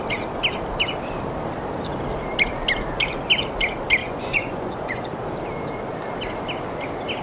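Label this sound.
bird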